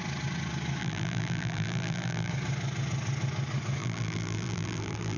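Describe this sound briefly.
KAI CC 201 diesel-electric locomotive hauling a train approaches and passes.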